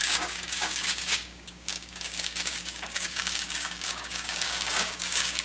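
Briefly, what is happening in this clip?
Paper wrapper of a sterile glove pack crinkling as it is opened and unfolded by hand, on and off.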